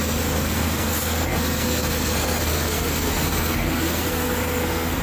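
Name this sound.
dump truck engine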